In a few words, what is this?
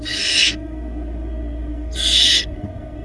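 barn owl chick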